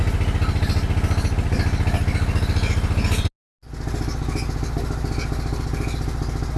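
Engine of a brick-moulding machine running steadily with a fast, even chugging beat. The sound cuts out for a moment about halfway through, then carries on.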